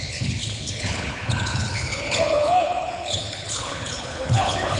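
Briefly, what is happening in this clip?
Indoor basketball game in a large sports hall: a basketball bouncing on the hardwood court and players' voices and calls throughout.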